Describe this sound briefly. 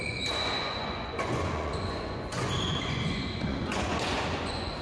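Badminton play in a large hall: sharp racket hits on the shuttlecock and short high squeaks of shoes on the court mat, again and again, with background voices.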